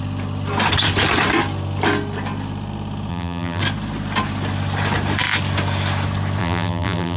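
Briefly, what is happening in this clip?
Yanmar mini excavator's diesel engine running steadily while its bucket tears into a wood-framed garage.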